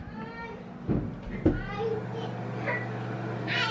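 Young children in a bathroom making high-pitched squeals and babbling calls, with a couple of short knocks partway through. A steady low hum starts a little under two seconds in.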